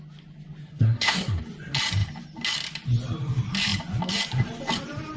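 Ratchet fitted with a Torx 27 bit clicking in short repeated bursts as it backs out a rear brake disc's securing screw, starting about half a second in.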